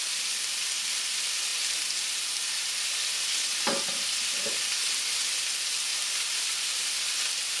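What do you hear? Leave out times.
Grated cauliflower and dry tuna flakes sizzling steadily in oil in a ceramic-coated frying pan while being stirred.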